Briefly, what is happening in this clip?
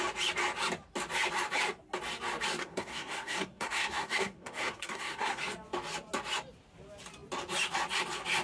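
Key-duplicating machine's cutter grinding a metal key blank in a series of rasping passes.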